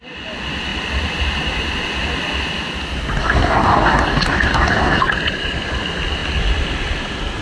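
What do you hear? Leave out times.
Waterfall and stream water rushing over rocks, in stretches that change abruptly.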